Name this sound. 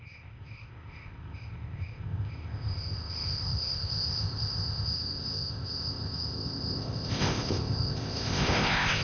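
cricket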